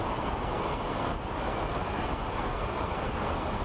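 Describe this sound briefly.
Weight-shift trike in cruise flight: a steady rush of wind over the wing-mounted microphone mixed with the drone of the trike's engine and pusher propeller, with a brief higher hiss now and then.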